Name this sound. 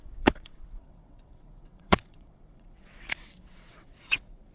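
wood chopping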